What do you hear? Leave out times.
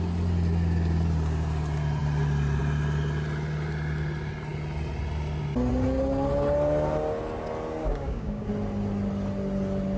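A car door shuts.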